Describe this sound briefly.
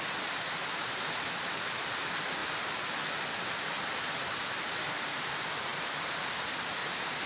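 Steady rain falling on banana plants, trees and wet ground: an even, unbroken hiss with no thunder.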